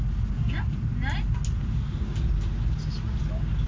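Steady low rumble inside a moving vehicle, with people's voices talking over it.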